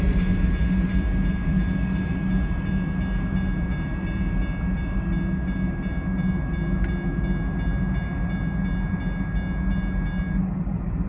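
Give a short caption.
Tail end of an intermodal freight train rolling past a grade crossing.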